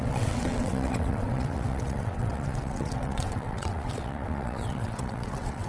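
Seven-week-old puppies chewing and tearing at raw golden pompano, bones and all, with scattered sharp crunches and clicks over a steady low rumble.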